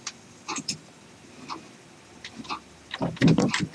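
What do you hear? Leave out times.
Scattered short clicks and taps of a computer mouse and keyboard.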